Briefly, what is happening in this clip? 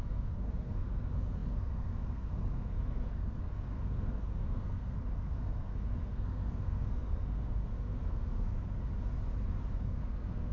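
Mercedes-Benz Actros truck being driven: a steady low rumble of engine and road noise at an even pace, with a faint steady whine above it.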